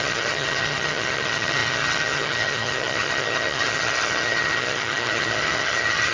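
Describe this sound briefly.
Handheld hair dryer blowing steadily.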